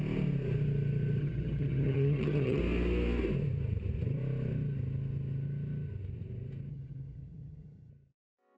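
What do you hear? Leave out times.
Off-road vehicle's engine running as it crawls over rock, heard from a camera mounted on the vehicle, with clattering.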